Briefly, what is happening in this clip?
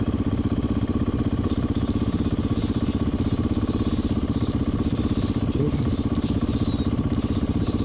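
Beta dirt bike engine idling steadily.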